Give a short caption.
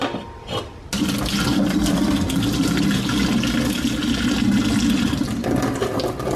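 Cooking water from boiled vegetables and chicken poured out of a tilted saucepan into a stainless steel sink to drain them.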